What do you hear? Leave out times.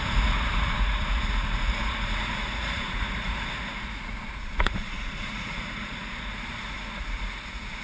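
Wakeboard skimming and carving across lake water, with steady rushing spray and wind buffeting the helmet camera's microphone. A few sharp knocks cut through now and then.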